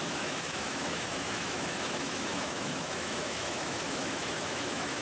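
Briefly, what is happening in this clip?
Heavy rain pouring down in a dense, steady hiss.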